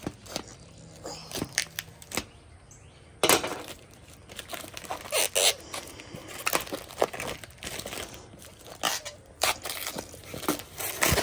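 Grey plastic mailer and packing tape being torn and crumpled off a cardboard shipping tube by hand: a run of crinkles and sharp rips, the loudest about three and a half seconds in.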